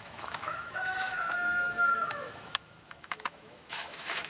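A rooster crowing once: a single drawn-out call of about two seconds. It is followed by a few light clicks.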